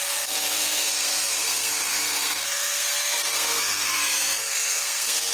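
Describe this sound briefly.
Angle grinder with a thin cutting disc cutting along a crack in a fibreglass bonnet scoop: a steady motor whine over the hiss of the disc in the fibreglass.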